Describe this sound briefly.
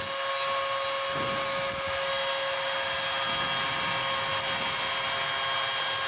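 CNC router's trim-router spindle running at speed with a 6 mm end mill, cutting through a 3 mm acrylic sheet: a steady high whine with the hiss of the cutter in the material, unchanging throughout.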